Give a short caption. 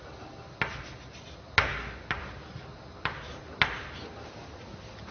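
Chalk tapping and scratching on a chalkboard as symbols are written.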